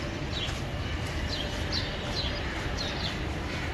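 A small bird chirping repeatedly, short falling chirps about twice a second, over a steady low background rumble.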